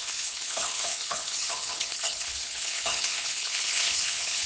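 Chopped onions and green peppers sizzling in oil in a stainless steel pot as they are sweated soft, stirred with a wooden spoon that scrapes the pot a few times.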